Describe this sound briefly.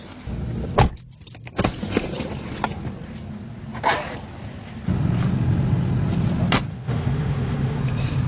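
Car keys jangling and clicking in the door lock, with a string of sharp clicks and knocks from the lock and door as the car is unlocked and entered.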